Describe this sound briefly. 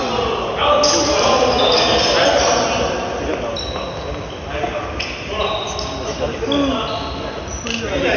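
Basketball bouncing on a hardwood gym floor during play, with players' voices calling out, all echoing in a large indoor gymnasium.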